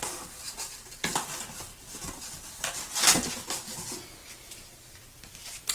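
Hands rummaging in a cardboard box of packed parts: rustling of packaging with a few sharp clatters, the loudest about two and a half seconds in.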